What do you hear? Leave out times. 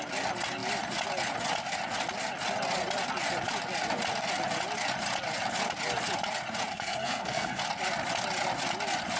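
Small stationary engine on a vintage drag saw running.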